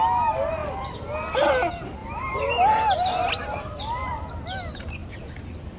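Rhesus macaques calling: many short rising-and-falling coos at several pitches, overlapping thickly at first and thinning out over the last couple of seconds.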